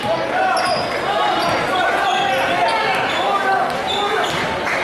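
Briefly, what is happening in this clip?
Basketball dribbling and bouncing on a hardwood gym floor amid the steady chatter of spectators in a large gymnasium, with short high squeaks scattered through.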